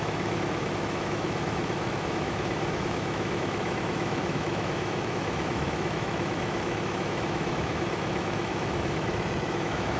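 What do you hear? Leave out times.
VW Amarok's four-cylinder turbo-diesel idling steadily as the truck creeps nose-down over a steep drop.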